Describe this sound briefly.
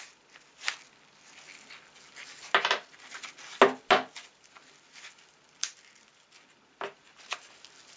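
Small rusty steel parts of an old Graco hand pump being scraped and handled.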